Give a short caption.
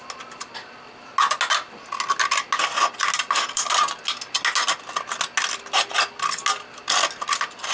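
Scissors cutting the thin aluminium wall of a soda can.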